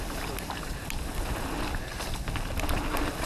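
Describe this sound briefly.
Steady low rumble with wind on the microphone while riding over rough ground.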